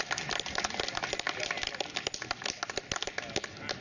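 Scattered applause from a small crowd: many quick, irregular claps.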